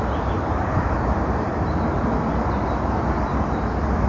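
Wind rumbling on the microphone, with a few faint bird chirps.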